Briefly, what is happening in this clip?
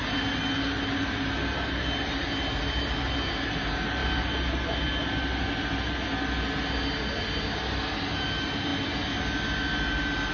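Robot vacuum cleaner running.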